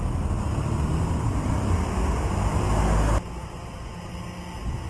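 Thunder rumbling loudly and deeply, cutting off suddenly about three and a half seconds in, leaving a quieter steady background rumble.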